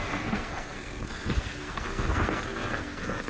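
Mountain bike riding fast down a dirt singletrack: knobby tyres rolling over dirt and stones, with the bike knocking over bumps a couple of times.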